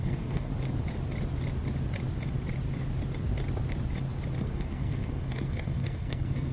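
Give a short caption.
Regular, even ticking over a steady low hum.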